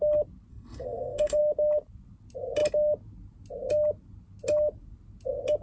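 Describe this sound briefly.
Morse code (CW) tone of about 600 Hz from an Icom IC-705 transceiver, keyed in dots and dashes grouped into characters with short pauses between them, over a band of receiver hiss. Light clicks from the paddle key go with the keying.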